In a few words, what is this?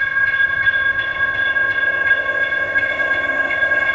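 crossing bell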